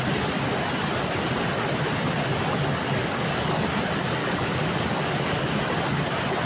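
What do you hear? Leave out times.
Stream water rushing steadily, a constant even noise with no breaks.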